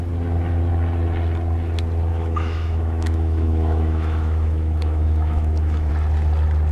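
Steady, low engine drone holding one even pitch, with a few faint clicks over it.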